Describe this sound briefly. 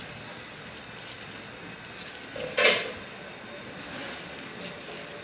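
Boiled potatoes being peeled by hand over a ceramic plate.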